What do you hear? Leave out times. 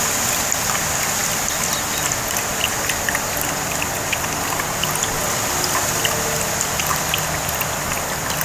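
Dog lapping chicken broth from a bowl: faint, irregular wet licking clicks over a steady low hum.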